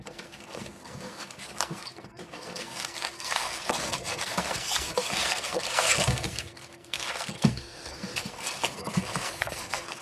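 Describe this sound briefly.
Foil wrappers of Bowman Draft Super Jumbo card packs crinkling and rustling as the packs are pulled from their cardboard box and set down, in several bursts with sharp taps and clicks among them.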